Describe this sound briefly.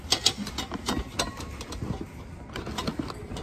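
Handling noise right at the phone's microphone: irregular plastic clicks, taps and knocks from hands working at opening a lidded ice cream cup.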